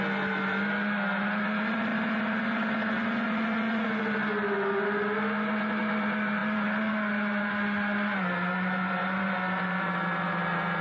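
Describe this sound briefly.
FPV quadcopter's electric motors and propellers, heard from its onboard camera: a steady high buzz whose pitch rises and dips a little as the throttle changes.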